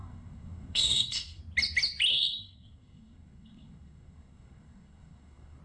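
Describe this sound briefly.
Orange-headed thrush singing: short, loud, high-pitched bursts of varied notes in several groups.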